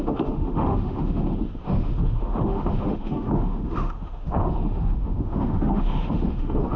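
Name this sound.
paddle strokes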